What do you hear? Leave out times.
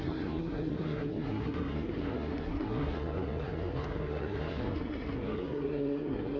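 Motorcycle engine running at cruising speed under wind rushing over the microphone.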